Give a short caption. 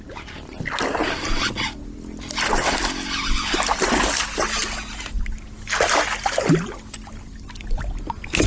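A small hooked northern pike thrashing at the surface beside a kayak as it is reeled in, water splashing in several uneven bursts, with a few sharp clicks in between.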